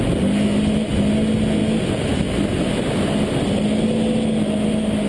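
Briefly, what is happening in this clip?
Rally car engine running hard at high revs on a loose gravel road.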